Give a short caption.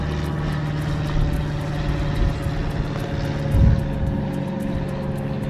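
A steady engine drone with a low hum.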